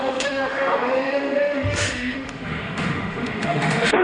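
Men's voices talking and calling, with a sharp knock-like thud about halfway through and a few light clicks near the end.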